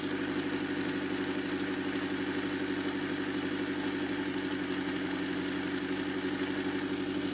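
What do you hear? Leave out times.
OMC 3.0 four-cylinder sterndrive boat engine idling steadily out of the water, its outdrive fed by a garden hose.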